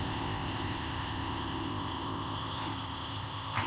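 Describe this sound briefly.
Case 125B excavator's diesel engine running steadily with a low hum as the machine works its boom and bucket, setting down a tree stump.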